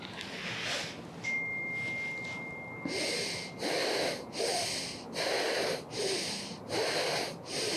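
A man breathing audibly and rhythmically in and out, the paced breaths held in a lying yoga spinal twist, starting about three seconds in and going on at roughly one breath in and out every second or so. A faint, thin, steady high tone sounds for a couple of seconds just before the breathing begins.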